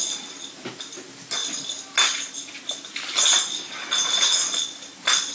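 Ball rolling and knocking around a plastic circular track toy as a kitten bats at it: several sharp knocks, each followed by a brief high ringing.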